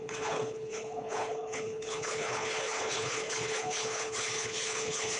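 A spoon scraping round and round against the wire mesh of a metal flour sieve, pushing flour through into a steel bowl in quick repeated strokes that grow steadier from about two seconds in. A faint steady hum sits underneath.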